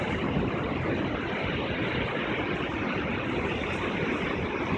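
Large waterfall: a steady, loud rush of heavy falling water, heard close to the brink.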